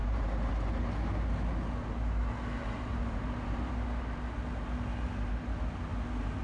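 Steady low background rumble with a faint steady hum under it, level throughout and without distinct knocks or calls.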